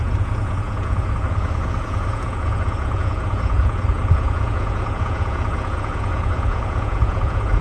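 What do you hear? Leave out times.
Steady low rumble of a car driving.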